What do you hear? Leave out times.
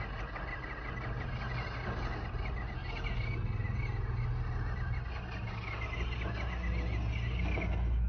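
Electric motor and gears of a scale RC rock crawler whining as it crawls up out of a dirt hole, the pitch wavering as the throttle is worked.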